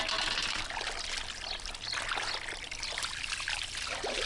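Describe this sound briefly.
Running water from a garden hose pouring and splashing over raw beef as it is rinsed by hand in a stainless-steel colander and an enamel basin.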